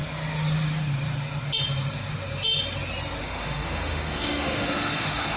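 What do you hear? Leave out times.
Road traffic going by.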